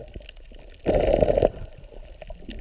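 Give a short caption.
Muffled underwater sound around a submerged camera: water sloshing and gurgling, with frequent knocks and bumps against the housing.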